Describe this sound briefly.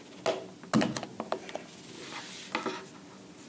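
Plastic clicks and knocks of a BlackBerry Bold 9900 being handled on a wooden table while its battery cover is unclipped and lifted off. The sharp clicks are scattered.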